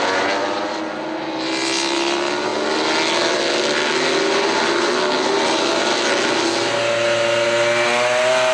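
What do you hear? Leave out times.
MotoGP racing motorcycles' four-cylinder engines at high revs as the bikes pass at speed. Their pitch rises through the gears and sweeps down as they go by and brake.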